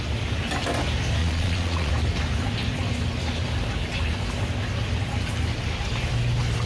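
Coarse salt pouring from a bag into a plastic pitcher of water, a steady pattering hiss like rain, with one sharp click about half a second in.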